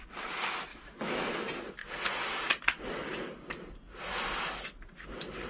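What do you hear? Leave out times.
Hands screwing the parts of a Monorim suspension fork back together: irregular small clicks, rubs and scrapes of the metal parts being handled and turned.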